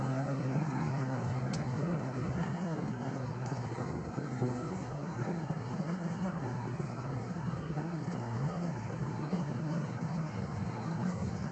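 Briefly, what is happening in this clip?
Steady drone of an intercity coach bus heard from inside its cabin while driving at speed: engine and road noise together.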